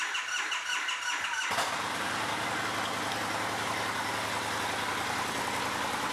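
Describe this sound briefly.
1999 Excelsior-Henderson Super X's 1386 cc V-twin engine being started: quiet with a few small clicks.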